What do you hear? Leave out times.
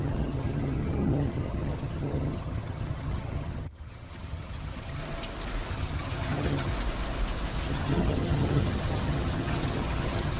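Heavy rain falling steadily with rolling thunder rumbling again and again.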